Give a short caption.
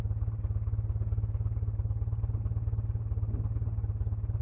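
The 1956 Jeep CJ5's Hurricane four-cylinder engine idling steadily, shortly after a cold start.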